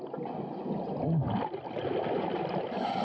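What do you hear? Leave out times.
Scuba regulator breathing heard underwater.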